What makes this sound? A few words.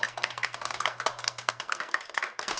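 applause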